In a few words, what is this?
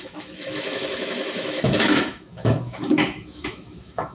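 sewing machine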